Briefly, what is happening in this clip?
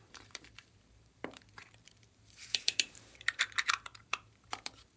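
Hard plastic candy-shaped containers clicking and clattering as they are handled and pried open, in several quick clusters of sharp clicks.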